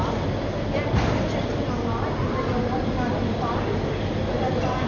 Terminal, Perth Airport WA, Australia - Cafe Ambience, Arrivals, Terminal 4, Perth Airport, Western Australia.
Sitting at a café between Qantas bag check-in and arrivals, having a scotch. Terminal 4 handles most domestic flight arrivals.
20 November 2017, 21:00